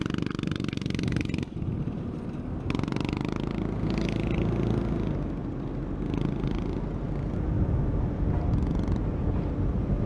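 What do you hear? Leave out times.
A vehicle engine running at varying speed, its pitch repeatedly rising and falling, with wind rushing over a hood-mounted microphone.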